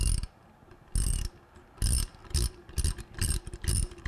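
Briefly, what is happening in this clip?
Ratcheting box-end wrench clicking in short bursts as it backs the impeller nut off a pump shaft: two slow strokes.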